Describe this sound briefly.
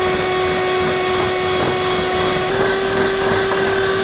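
Electric hand mixer whipping instant coffee to a cream: a steady, high motor whine.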